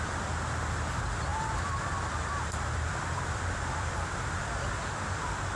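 Outdoor city-park ambience: a steady low rumble and hiss, with faint distant voices about one and a half seconds in and one light click about two and a half seconds in.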